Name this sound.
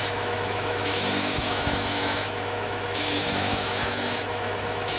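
disc sander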